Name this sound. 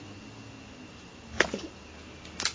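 rustling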